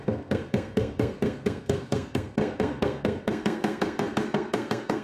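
Ball-pein hammer rapidly tapping a rusted steel car body panel, about five even strikes a second, knocking out loose and flaky rust.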